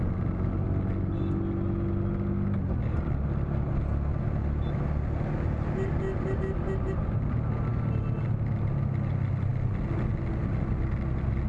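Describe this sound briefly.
Dense road traffic heard from a moving vehicle: an engine running and road and wind noise, with trucks and cars close by. A few short beeps late on, of the kind horns make in such traffic.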